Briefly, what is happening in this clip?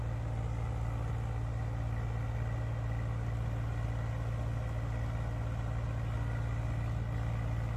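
Tractor diesel engines of a Swaraj 735 FE and a Mahindra B275 working hard under load while towing a tractor and loaded trolley out of sand.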